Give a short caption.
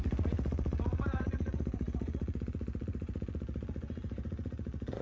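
KTM RC 390's single-cylinder engine idling steadily through a newly fitted R9 aftermarket exhaust, run without its dB killer insert. The idle is loud, a rapid, even train of exhaust pulses.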